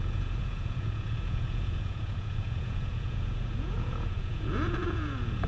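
Motorcycle engines idling with a low, steady rumble, with a few brief sounds rising and falling in pitch near the middle.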